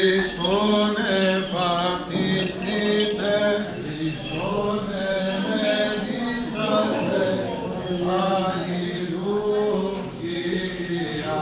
Greek Orthodox baptism - Monastery Osios David, Evia (Euboia)